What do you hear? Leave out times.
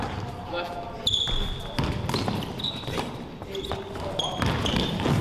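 A basketball dribbled on a hardwood gym floor with repeated bounces, along with short high sneaker squeaks and players' voices, in an indoor gym.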